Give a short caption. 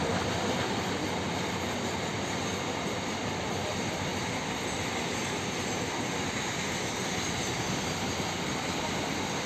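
Container freight train rolling past, its wheels running over the rails in a steady noise.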